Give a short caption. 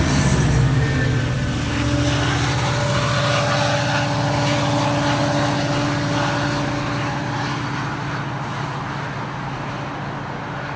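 GO Transit bi-level commuter train pulling away from the platform, its wheels rolling over the rails louder as it picks up speed.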